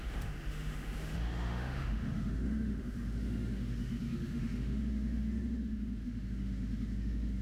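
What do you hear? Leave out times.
Engines revving hard under load, the pitch rising and falling.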